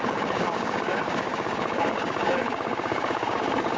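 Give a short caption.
Rail section car (speeder) running steadily along narrow-gauge track: a small engine's fast, even clatter mixed with the wheels rattling over the rails.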